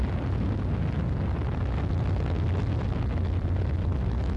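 Steady low rumble with a deep hum from a Soyuz-2.1b rocket's second-stage engine burning in flight, running normally.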